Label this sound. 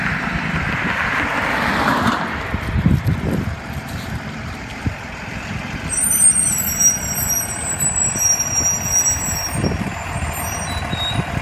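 bus engine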